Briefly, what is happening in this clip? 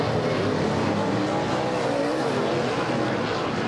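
A pack of dirt-track modified race cars running laps, several V8 engines at high revs. Their wavering pitches overlap continuously as the cars come round.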